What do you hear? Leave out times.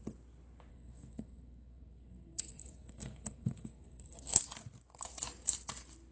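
Glossy glitter slime mixed with shaving cream being stretched and squished by hand, crackling and popping in irregular bursts.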